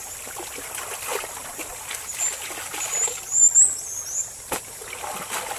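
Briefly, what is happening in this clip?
Clothes being dipped, swished and wrung out by hand in a shallow, rocky stream: uneven splashing and water dripping from the cloth over the stream's running trickle.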